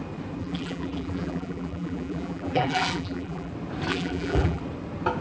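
Metal ladle clinking against the rims of metal cooking pots a few times as sauce is scooped and poured over meatballs, with a sharp knock about four and a half seconds in.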